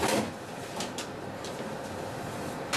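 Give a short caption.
Paper shopping bags rustling and crinkling as they are handled.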